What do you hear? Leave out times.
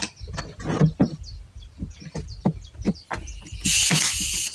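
Pneumatic brad nailer firing into glued curved wooden segments: about a dozen sharp shots, each with a short hiss of exhaust air, in irregular clusters with pauses between.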